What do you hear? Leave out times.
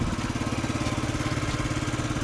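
Yamaha JOG scooter engine idling steadily, running smoothly now that its clogged air cleaner has been replaced.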